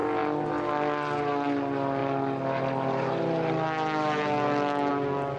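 Propeller-driven aerobatic biplane's piston engine droning steadily overhead, its pitch falling and rising several times as the plane manoeuvres.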